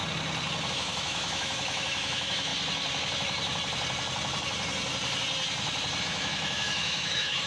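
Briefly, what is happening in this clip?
A stationary engine running steadily, driving a circular saw bench whose blade is ripping lengthwise through a teak log.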